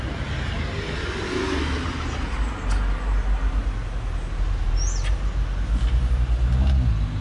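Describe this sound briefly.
Car engines running on a city street, with a low steady hum of traffic.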